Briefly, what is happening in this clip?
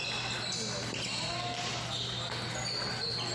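Table tennis balls clicking off bats and tables in rallies, from this and neighbouring tables in a busy hall, over a steady background of many voices chattering and a low hum.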